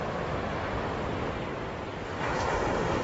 On the beach, Sound of the waves
Zoom H2n MS+XY